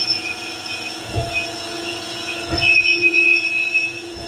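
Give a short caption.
Cylinder hone running inside an S44 engine's cylinder liner.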